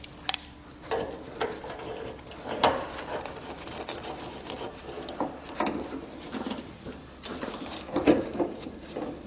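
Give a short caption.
Gloved hands fitting a filling valve onto brass boiler isolation valves and copper pipe tails: scattered small clicks, knocks and rubbing of metal fittings and gloves.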